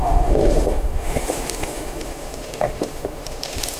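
A man sipping beer from a glass and swallowing, followed by a few small mouth and lip clicks; quiet throughout.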